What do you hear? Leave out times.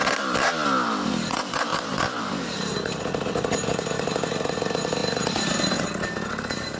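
Petrol engine of a homemade sawing machine running while cutting ulin (ironwood) into beams, its engine speed dropping and picking up again several times as the blade bites into the wood.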